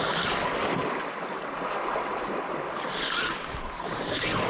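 Sea waves washing against the shore with wind on the microphone, and a few short sharp sounds in the second half.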